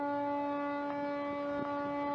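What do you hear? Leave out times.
Ship's horns sounding two long steady blasts.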